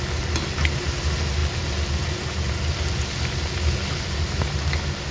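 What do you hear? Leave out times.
Battered onion and potato pakoras deep-frying in hot oil in a wok with a steady sizzle. A spatula stirs and turns them, knocking against the wok in a few sharp clicks. A steady low hum sits underneath.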